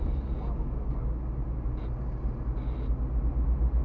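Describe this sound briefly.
Car cabin driving noise picked up by a dashcam.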